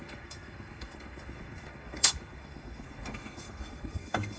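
Hino truck's diesel engine idling with a steady, rapid low pulsing, its engine bay open. A single sharp click cuts through about two seconds in.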